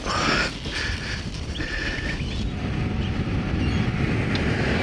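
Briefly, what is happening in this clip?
Motorcycle with a flat battery being clutch-started rolling downhill: wind and tyre noise build as it gathers speed.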